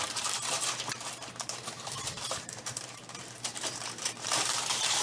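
Clear plastic shrink-wrap crinkling as it is handled and pulled off a trading-card box by hand, a faint run of small crackles that gets a little busier near the end.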